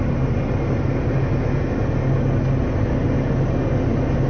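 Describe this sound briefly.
Steady cockpit drone of a Piper Meridian's single Pratt & Whitney PT6A turboprop engine and propeller in flight, heard from inside the cabin.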